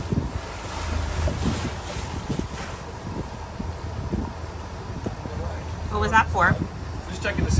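Wind buffeting the microphone over the steady low drone of the catamaran's engine and water rushing past the hull while under way. The engine is being checked for a vibration, which is suspected to come from sargassum fouling the propeller.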